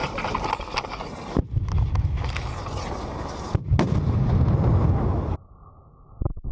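Pyrotechnic fuse burning along the ground with a dense hissing, crackling rush and several sharp pops and bangs. The sound cuts off abruptly about five and a half seconds in, leaving a dull, muffled rumble with one more crack.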